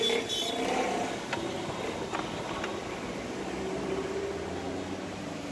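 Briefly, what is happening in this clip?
Street traffic noise.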